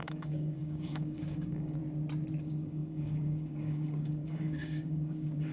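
Fasco fan motor of a chilled-water fan coil unit running with a steady hum, with a few faint ticks over it.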